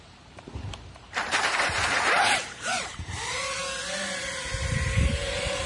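FPV quadcopter's 2306.5 1880KV brushless motors spinning up under and at the surface of water: a loud burst of spraying and splashing about two seconds in, then a steady propeller whine for about three seconds as the drone churns at the water's surface, cutting off suddenly just before the end.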